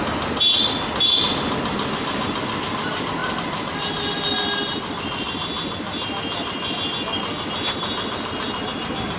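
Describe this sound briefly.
Busy street traffic: engines and tyres rumbling steadily as vehicles pass.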